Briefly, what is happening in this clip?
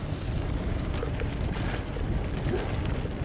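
Wind buffeting the on-board camera's microphone, with the irregular rattle and knocks of a bike riding fast over a bumpy dirt trail.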